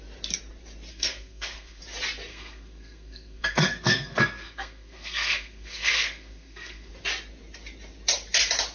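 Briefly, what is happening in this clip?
Kitchen handling sounds: scattered knocks and clinks of containers and kitchenware being picked up and set down.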